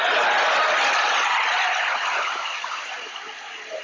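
A large audience applauding and cheering, with some voices calling out, loud at first and slowly dying down in the second half.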